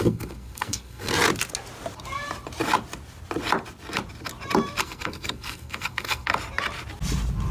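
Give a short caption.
Hand tools scraping and prying at old caulk and nails in a wooden window frame: a run of irregular scrapes, clicks and small knocks.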